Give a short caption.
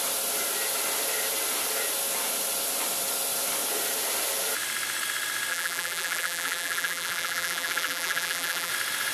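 Belt grinder running with a steel sword blade held against the belt.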